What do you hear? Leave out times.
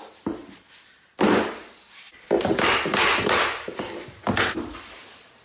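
Rubber mallet striking a wooden tapping block to knock locking floor planks together at their joints: runs of quick, sharp taps and thunks, several strikes at a time, with short pauses between.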